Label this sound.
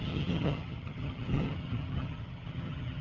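wind noise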